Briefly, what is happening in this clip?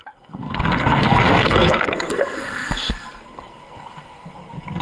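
Scuba diver breathing through a regulator underwater.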